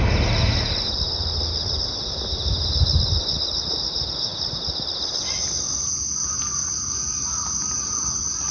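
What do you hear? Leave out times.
Insects singing in a steady, high-pitched drone.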